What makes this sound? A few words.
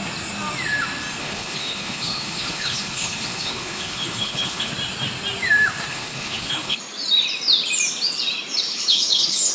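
birds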